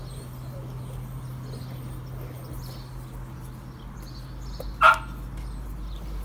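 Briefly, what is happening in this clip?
A few short, high animal calls over a low steady hum while the trailer's release bolt is undone.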